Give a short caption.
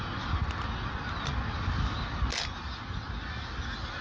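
A large flock of geese calling in flight, a continuous din of honking.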